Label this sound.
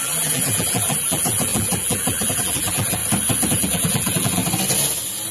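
grinder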